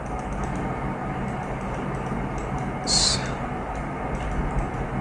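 Low steady hiss with faint clicks of a computer mouse and keyboard, and one short hissing sound about three seconds in.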